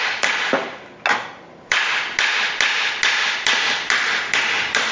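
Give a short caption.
A hammer striking a wooden block to drive a new corner into an aluminium sliding screen door frame: after a short pause, a few uneven knocks.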